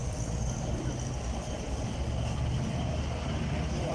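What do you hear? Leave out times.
Motor vehicle engine noise.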